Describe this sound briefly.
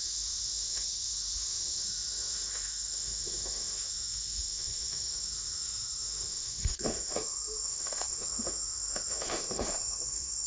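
A steady, high-pitched chorus of forest insects chirring without a break.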